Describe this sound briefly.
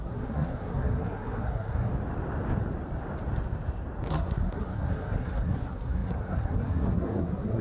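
Wind buffeting an outdoor microphone.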